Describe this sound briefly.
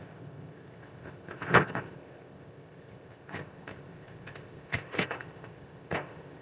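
Kitchen utensils clinking and knocking as a spoon is fetched: scattered light knocks.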